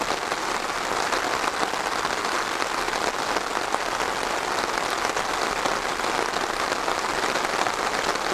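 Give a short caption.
Steady rain falling on pine trees, an even hiss of many drops.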